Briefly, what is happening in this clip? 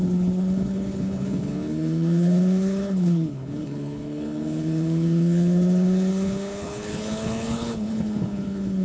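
Onboard sound of a 1984 Yamaha RD500's liquid-cooled 499 cc V4 two-stroke engine on the road. It pulls through the gears.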